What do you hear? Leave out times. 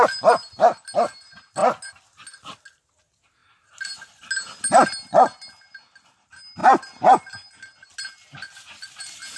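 Hunting dog barking in quick runs of several sharp barks while it worries a downed wild boar.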